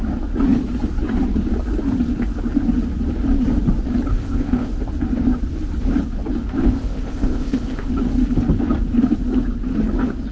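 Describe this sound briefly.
Horses chewing hay close by: a steady, rhythmically pulsing crunching with rustling of the hay, over a constant low rumble.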